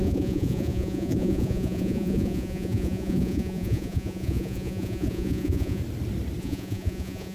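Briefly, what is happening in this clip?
Thunderstorm: a long low rumble of thunder over heavy rain.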